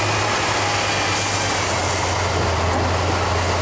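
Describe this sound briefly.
Heavy diesel engine of a Tatra 8x8 trial truck labouring at low revs as it crawls through a steep, tilted obstacle, its low note shifting in pitch a few times.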